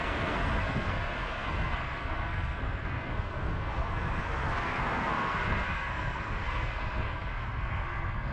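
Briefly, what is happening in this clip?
Steady rushing road noise heard while riding a bicycle along a highway.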